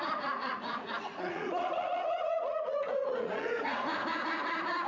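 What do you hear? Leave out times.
A crowd of spectators talking and laughing, many voices overlapping at once.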